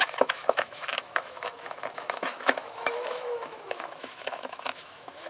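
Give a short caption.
Gloved hands handling a motorcycle wheel's tyre and inner tube on its alloy rim.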